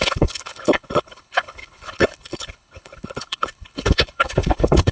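Hands tearing and pressing tape onto a small steel motorcycle fuel tank, heard as scattered crackles and clicks, which grow busier in the last second and a half as the tank is handled and taped.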